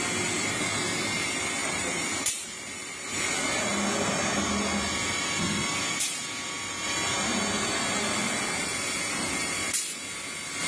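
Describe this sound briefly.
Heavy-duty CNC router's spindle and drill heads machining a panel.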